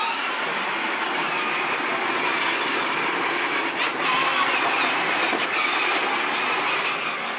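Battery-powered Peg Perego John Deere Ground Force ride-on toy tractor driving on a bare concrete floor: its electric drive motors and gearbox whirring and its hard plastic wheels rolling and rattling. The sound starts suddenly and fades near the end as the tractor moves away.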